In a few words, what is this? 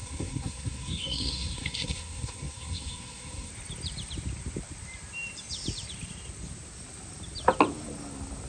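cutlery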